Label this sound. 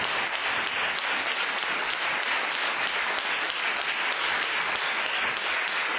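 applause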